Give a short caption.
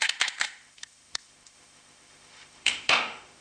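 A fork beating raw egg in a ceramic plate.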